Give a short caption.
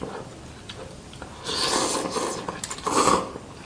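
Mukbang eating sounds: curry noodles slurped off a metal fork and chewed, in several bursts, with the fork clicking against the pan.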